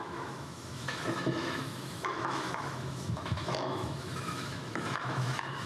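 Wooden boards being handled and set down on a bench shooting board: scattered knocks and scrapes of wood on wood.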